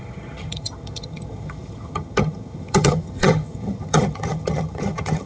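Scattered small clicks and taps of a hand screwdriver and screws against the ice maker's sheet-metal back panel as the panel is screwed back on, with a sharper knock about three seconds in.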